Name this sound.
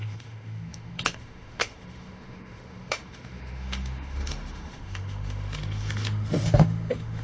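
packaging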